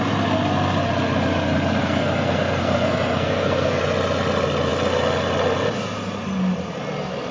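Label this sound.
truck engine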